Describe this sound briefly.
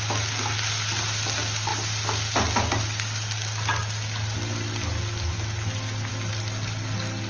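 Ground spice paste of ginger, garlic, onion, black pepper and black cardamom sizzling in hot oil in a non-stick kadai while a wooden spatula stirs it and scrapes the pan now and then.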